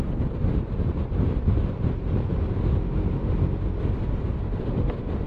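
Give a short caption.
BMW R1200RT motorcycle ridden at speed: a steady rush of wind and road noise, strongest in the low range.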